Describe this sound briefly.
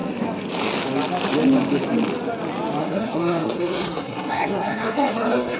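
Several people talking in a busy shop, no one voice clear.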